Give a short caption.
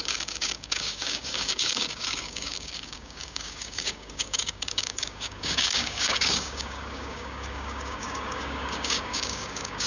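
Small scissors snipping through thin printed card.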